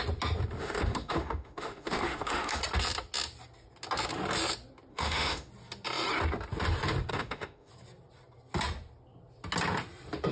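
Plastic parts of an inkjet printer being handled: irregular clicks, knocks and short scraping rattles as the scanner unit is lowered shut and the printer is moved about.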